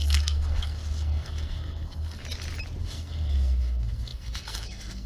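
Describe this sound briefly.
Handheld metal-detector pinpointer beeping in rapid, high-pitched pulses as it is worked through loose soil, signalling a buried metal target.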